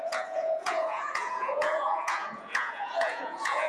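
Steady rhythmic hand clapping, about two claps a second, over held voices.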